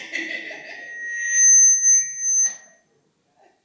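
Public-address microphone feedback: a loud, steady high-pitched squeal at two pitches that swells over a second or so, then cuts off suddenly a little before the third second.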